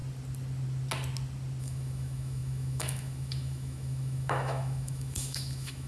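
Nail polish bottles being handled: a few separate small clicks and taps as the caps and brushes knock against the glass bottles, two quick clicks close together near the end as a cap goes back on.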